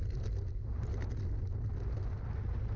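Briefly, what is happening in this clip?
Wind buffeting the microphone of an action camera on a mountain-bike rider descending fast, a loud steady low rumble, mixed with tyre noise on a dirt trail and frequent clicks and rattles from the bike over bumps.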